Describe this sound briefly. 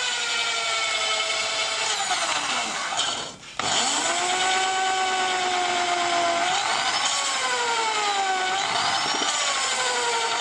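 Power drill spinning a valve against its seat in a Volkswagen air-cooled cylinder head to lap it with fine grinding paste.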